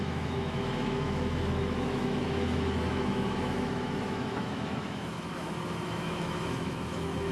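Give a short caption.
Engine of heavy lifting machinery running steadily as it lifts a heavy load.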